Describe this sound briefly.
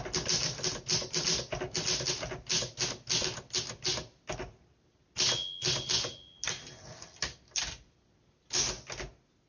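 1955 Olympia SM3 manual typewriter being typed on in quick bursts of key strikes, with short pauses between runs.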